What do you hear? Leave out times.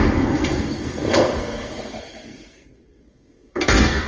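GE Spacemaker stacked dryer running with a steady hum and no grinding, its noise repaired.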